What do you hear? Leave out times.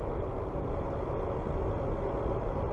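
Wind rushing over the microphone with the rumble and hum of bicycle tyres rolling on asphalt, growing gradually louder as the ride goes on.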